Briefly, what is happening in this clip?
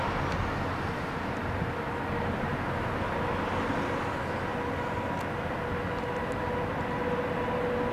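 Steady roar of interstate highway traffic on the bridge overhead, with a faint steady whine running through it.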